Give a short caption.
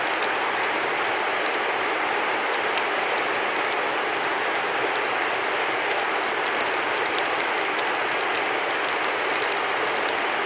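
River flowing with a steady rush, with a fine crackle of many small ticks over it.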